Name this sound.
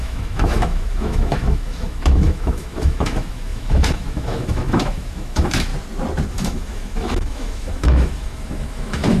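knocks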